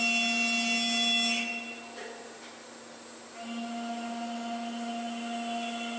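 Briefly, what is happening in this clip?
CNC wood lathe's GMN router spindle with a small bit cutting a turned wooden leg.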